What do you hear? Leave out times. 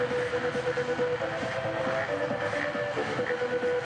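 A gate full of motocross bikes revving.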